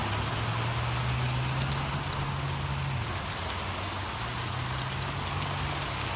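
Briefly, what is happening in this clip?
Aster gauge 1 live-steam Battle of Britain Pacific running with a goods train: a steady hiss and rattle of steam and wheels on the rails.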